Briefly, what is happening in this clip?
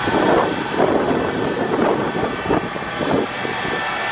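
Southport Pier train running along the pier, heard from on board: a steady rumble and rattle of the moving train with several steady whining tones over it.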